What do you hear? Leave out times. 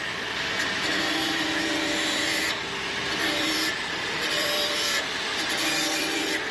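Vehicle on the move: steady rushing road and wind noise with a faint low engine drone. The sound changes abruptly several times where short shots are cut together.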